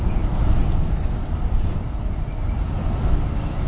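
Double-decker bus in motion, heard from inside: a steady low engine and road rumble.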